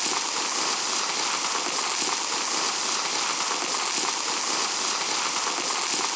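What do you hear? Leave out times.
Steady, even hiss of fine sand pouring and trickling, unbroken throughout.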